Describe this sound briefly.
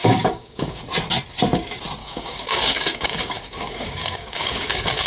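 Handling noises of fibre seed-starting pots being stacked and scraped on a metal baking tray: irregular light knocks and scrapes.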